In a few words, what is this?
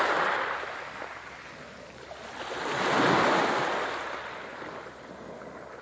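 sea waves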